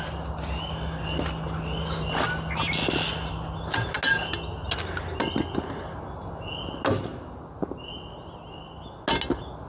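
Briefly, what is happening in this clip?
Camp cookware and a butane gas canister being handled on an ATV's plastic cargo rack while setting up to brew coffee.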